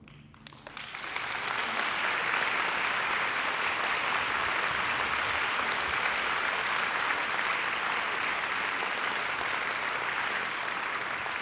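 Audience applauding: a few scattered claps at first, swelling within about a second into full, steady applause.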